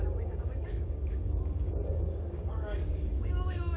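Young girls' voices murmuring briefly, mostly near the end, over a steady low rumble.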